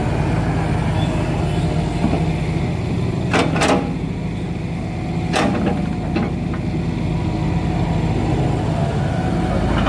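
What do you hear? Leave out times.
Hitachi crawler excavator's diesel engine running steadily as it works among felled rubber-tree logs. Several sharp knocks come through.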